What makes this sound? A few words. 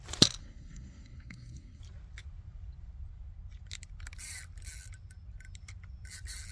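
fishing reel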